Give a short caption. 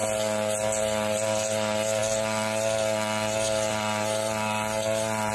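Backpack brush cutter fitted with a steel blade, its small engine running steadily at high speed while cutting dry, dead grass, the pitch wavering briefly a few times as the blade takes load.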